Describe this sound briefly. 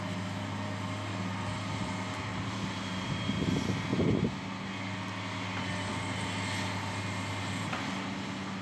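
Hitachi Zaxis 470 LCH excavator's diesel engine running under hydraulic load with a steady hum.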